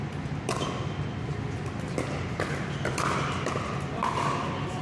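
Pickleball paddles striking the hollow plastic ball in a rally: a run of sharp pops with a short ring after each, echoing in a large hall, the loudest about four seconds in.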